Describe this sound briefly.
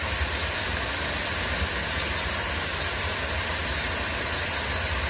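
Steady rushing of running water in an outdoor enclosure's pool, with a low, unsteady rumble underneath.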